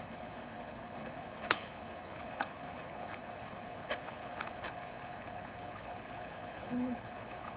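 A few sparse, sharp clicks and taps of a small screw and metal parts being handled against the broadband-card bracket and chassis of an opened Panasonic Toughbook CF-29 laptop, the loudest about one and a half seconds in. A steady faint hum runs underneath.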